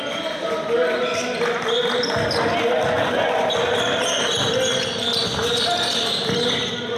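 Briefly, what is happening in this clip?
A basketball bouncing on a gym floor during play, with indistinct voices of players and spectators echoing in the hall and a steady hum underneath.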